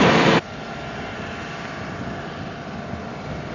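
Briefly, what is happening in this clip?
John Deere R4045 self-propelled sprayer's diesel engine running as the machine drives past.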